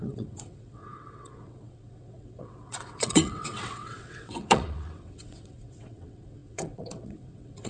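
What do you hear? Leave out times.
Scattered light clicks, taps and knocks of hand work: a metal screw being turned in by hand into a wooden block and tools being handled against it.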